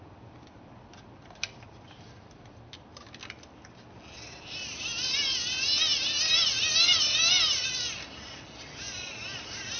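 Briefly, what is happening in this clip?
Hand-crank dynamo of a small emergency radio being wound: a whine that rises and falls rapidly in pitch with the turning, in two spells with a short break, charging the radio.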